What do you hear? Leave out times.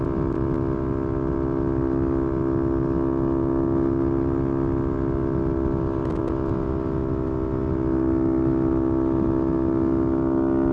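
Honda Monkey's small single-cylinder engine running hard near top speed in its top (fourth) gear, a steady droning note whose pitch and loudness sag and recover a little as speed changes. Wind rushes over the microphone underneath.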